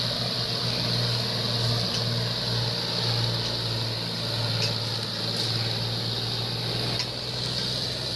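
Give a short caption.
John Deere tractor diesel engine running hard while pulling a sugarcane trolley over a rough, muddy track.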